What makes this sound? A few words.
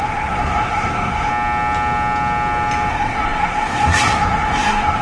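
electrical hum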